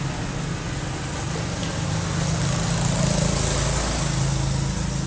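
A small engine running steadily, with a hiss of street noise that grows louder in the middle few seconds and then eases off.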